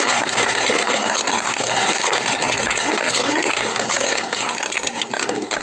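A crowd of students applauding, many hands clapping together, thinning out and dying away near the end.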